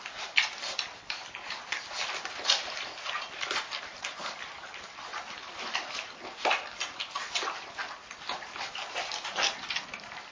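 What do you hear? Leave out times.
A litter of five-week-old Rhodesian Ridgeback puppies eating together from one food bowl: a busy, irregular patter of small smacking and clicking sounds, with louder ones now and then.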